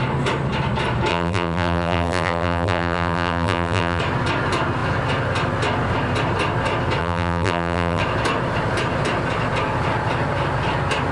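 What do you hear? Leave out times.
Heavy machinery on a crane barge running steadily.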